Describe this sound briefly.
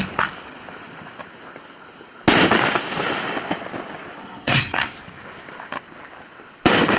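Seven-tube consumer fireworks cake (Red Apple Se7en) firing its shells one after another.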